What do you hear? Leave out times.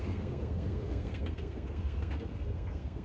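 Union Pacific freight train's cars rolling past directly below: a loud, steady rumble of steel wheels on rail with clicking over the rail joints.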